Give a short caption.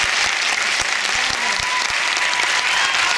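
Audience applauding steadily, a dense even clapping.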